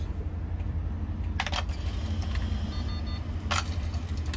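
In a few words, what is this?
bus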